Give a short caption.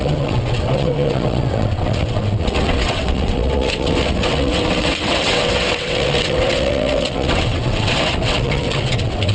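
Rally car at full stage pace on gravel, heard from inside the cabin: the engine revs rise and fall as it accelerates and shifts through the gears, over a steady rush of tyre and gravel noise.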